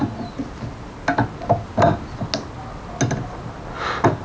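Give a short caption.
Windscreen wiper blade being fitted to its wiper arm: a series of light, irregular plastic clicks and knocks as the blade's adapter is handled and clipped onto the arm's hook.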